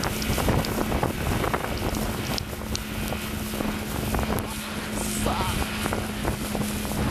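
Wind buffeting the microphone and spray hissing and slapping on the wake while a banana boat is towed at speed, over the steady hum of the towing speedboat's engine.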